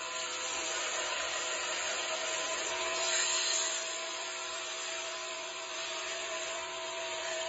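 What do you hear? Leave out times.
Belt grinder running steadily with a wooden knife handle pressed against the sanding belt while its profile is ground. The sanding hiss swells and eases several times as the handle is worked against the belt.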